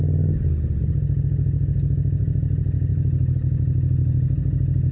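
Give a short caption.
Yamaha MT-07's 689 cc parallel-twin engine and exhaust at low riding speed, revs rising and falling with several short breaks as the throttle is opened and closed.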